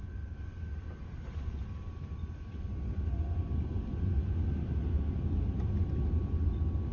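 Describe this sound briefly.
Airbus A380 cabin noise on final approach.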